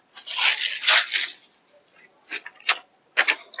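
Crisp rustling of a folded saree being handled and laid on a counter, in a few bursts during the first second and a half, followed by several light clicks and taps.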